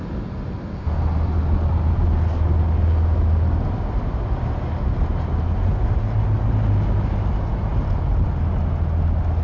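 Husqvarna Vitpilen 701's single-cylinder engine pulling steadily at road speed, with wind and road noise over it. The sound gets louder about a second in, and the engine note rises slightly around six seconds in.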